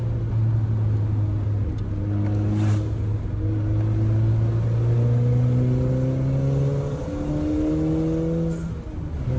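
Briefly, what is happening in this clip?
Turbocharged Volkswagen four-cylinder, heard from inside the cabin, running with its exhaust cutout open after an aftermarket downpipe. It makes a loud drone that climbs in pitch as the car accelerates and drops back at the shifts. A few brief hisses come from the Forge diverter valve venting on lift-off.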